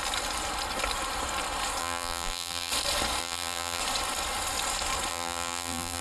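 Steak burgers sizzling in a small frying pan over a wood campfire: a steady frying hiss that swells a little about two seconds in, with a few faint clicks.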